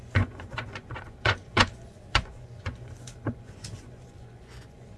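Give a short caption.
Trading cards being handled on a table.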